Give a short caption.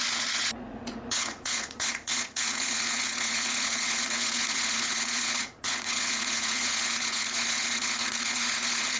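Clarke 180EN MIG welder's arc crackling and hissing as beads are laid on 3/16" steel plate at varied power and wire-speed settings.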